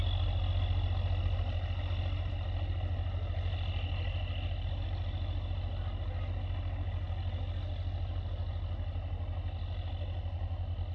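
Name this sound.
ferry engine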